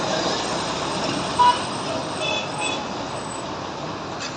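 Busy street ambience: a steady wash of traffic and people. A short, loud tone cuts through about one and a half seconds in, followed by two brief higher beeps about a second later.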